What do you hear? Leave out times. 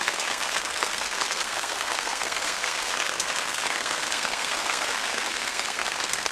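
Steady rain falling on the tarp canopy overhead: a dense, even hiss of drops.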